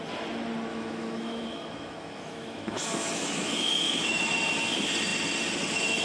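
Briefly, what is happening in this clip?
CNC milling machine's spindle and end mill cutting into an aluminium extrusion die blank under flood coolant: a steady machining noise with a high whine.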